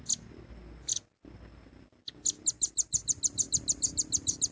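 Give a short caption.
Velvet-fronted nuthatch calls: a few sharp, high single chips.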